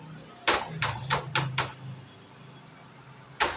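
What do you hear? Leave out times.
Sharp taps and clicks on a thin metal baking tray as slices of rolled dough are set down and pressed flat on it: a quick run of about five taps.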